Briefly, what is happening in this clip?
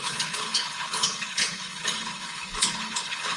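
Water flowing back into a hot-water boiler's newly repiped copper loop and air separator after the valves are opened: a steady hiss with many small crackling clicks as air is pushed out of the system.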